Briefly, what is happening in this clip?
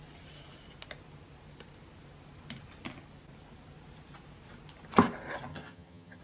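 Apple Watch paper packaging being handled: a few light clicks and taps.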